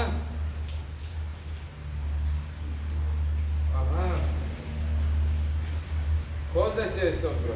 Antoniusschacht, Zürich, Schweiz - Tunnelbau S-Bahn
Zürich, Switzerland, 8 May, ~14:00